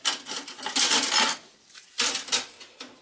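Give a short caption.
Thin sheet-metal PCI slot brackets and their retaining clip being worked loose from a steel computer case: a quick run of light metallic clicks and clinks, with brief pauses between bursts.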